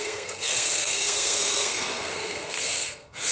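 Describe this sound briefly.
HPI Sprint 2 Sport RC drift car running on concrete: its electric motor whines up again and again with the throttle while the hard drift tyres scrub and hiss as they slide, in long runs broken by brief lifts off the throttle.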